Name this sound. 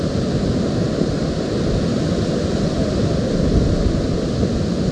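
wind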